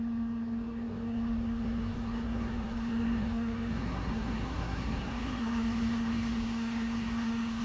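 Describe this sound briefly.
Truck-mounted duct-cleaning power vacuum running: a steady hum under a loud rush of air.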